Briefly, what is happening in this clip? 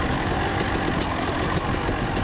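KTM 300 XC's single-cylinder two-stroke engine under a rider's throttle on trail, revving up and down as it climbs and slows, with the throttle briefly chopped a couple of times.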